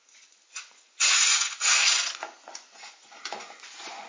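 Plastic blade base of a NutriBullet cup being twisted off, with a run of scraping and clicking from the plastic threads. The loudest scraping comes about a second in.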